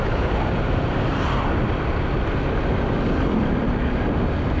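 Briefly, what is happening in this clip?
Motorcycle running steadily on the road with heavy wind buffeting the microphone, a constant dense rumble.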